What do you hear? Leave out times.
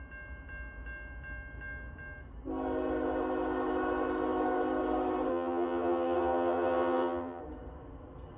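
A bell ringing steadily over the low rumble of an approaching freight train.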